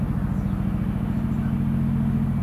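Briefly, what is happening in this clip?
Boeing CH-47 Chinook helicopters, still out of sight, with the low pulsing thud of their tandem rotors and turbine drone.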